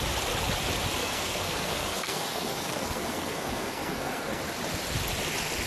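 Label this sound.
stream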